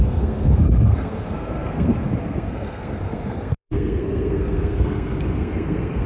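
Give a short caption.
Outdoor pit-area noise with some low thumps.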